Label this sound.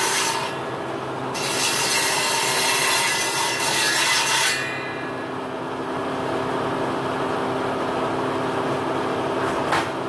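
sander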